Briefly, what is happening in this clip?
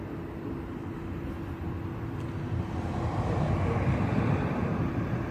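Street traffic noise: a steady low rumble.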